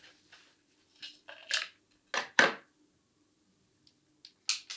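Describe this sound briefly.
Objects being handled on a shelf: rustling and a string of light knocks and clicks as a wooden picture frame and other small items are picked up and set down.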